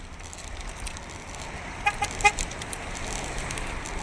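Loud wind and road rumble on a cycling helmet camera's microphone, with traffic passing close. About halfway through, a horn gives two short toots. The noise cuts off abruptly just before the end.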